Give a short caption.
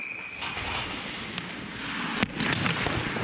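The tail of a referee's whistle blast.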